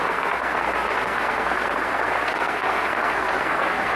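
Large audience applauding, a steady dense clatter of many hands clapping.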